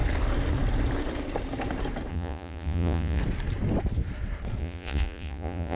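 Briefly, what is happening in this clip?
Wind buffeting the microphone of a mountain bike rider's camera while riding a trail, a steady rush with riding noise underneath.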